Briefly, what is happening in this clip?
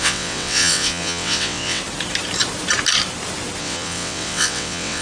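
Scattered sharp plastic clicks and light knocks from a multimeter's circuit board being handled and set into its plastic case. The clicks come irregularly.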